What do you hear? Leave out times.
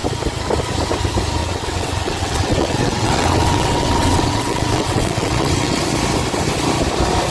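Motorcycle engine running steadily while riding along a rain-soaked road, with the hiss of the tyres on the wet surface.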